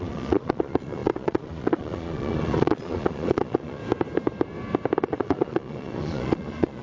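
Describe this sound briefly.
Structure-launched fireworks display.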